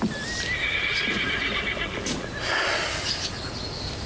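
A horse whinnying: one long high call starting about half a second in and lasting over a second, followed by a short breathy blow just before the three-second mark.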